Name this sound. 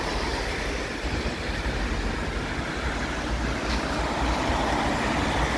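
road traffic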